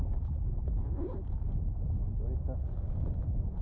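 Wind buffeting the microphone: a steady, loud low rumble, with brief faint snatches of a voice.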